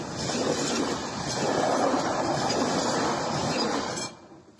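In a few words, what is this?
crossing bell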